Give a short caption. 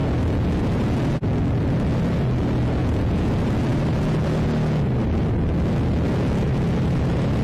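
Onboard sound of an off-road trophy kart's engine running hard through a race start: a loud, rough, steady rumble whose pitch drifts up and down as the throttle changes.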